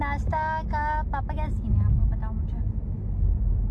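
Steady low road and engine rumble inside the cabin of a moving car. A voice sounds over it for about the first second and a half.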